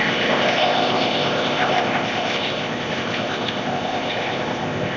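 A US Coast Guard MH-65 Dolphin helicopter in flight: steady turbine whine over rotor noise, with a couple of held tones that fade about halfway through.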